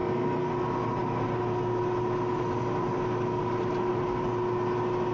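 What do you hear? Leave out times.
McCormick X4-60 tractor running steadily with its PTO-driven Zanon boom flail mower engaged, a constant engine note under a steady high whine.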